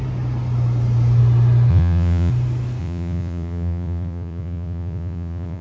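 Ferrari F8 Tributo's twin-turbo V8 running at a low, steady engine note as the car drives slowly past. It is loudest about two seconds in, then fades as the car pulls away up the street.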